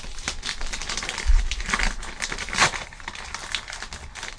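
Gift wrapping paper crinkling and tearing as hands pull it open, in a run of irregular crackles with a louder crackle nearly three seconds in.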